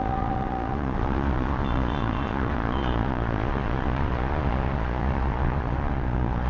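Steady road and traffic noise of a car driving through city streets. A held tone with several pitches stops about half a second in, and a few faint short high chirps follow.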